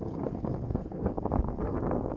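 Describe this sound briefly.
Wind buffeting the microphone along with footsteps crunching through dry cereal stubble.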